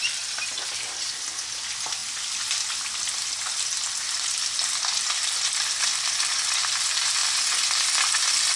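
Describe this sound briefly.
Breaded rotan (Amur sleeper) frying in hot sunflower oil in a pan, a steady sizzling hiss.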